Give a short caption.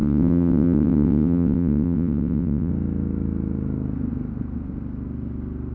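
Triumph Scrambler 1200's parallel-twin engine under way, rising and falling in pitch as it pulls and eases off.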